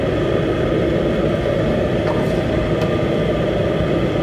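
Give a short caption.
Steady roar of a commercial kitchen's gas wok burner running on high under a simmering sauce, with a few faint scrapes of a steel ladle against the wok.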